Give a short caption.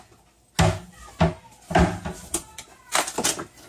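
Kitchen handling noise as spices are measured: a measuring spoon clinking in a glass spice jar, and jars and a salt container set down on the countertop. It comes as a series of sharp clinks and knocks in clusters, with short quiet gaps between.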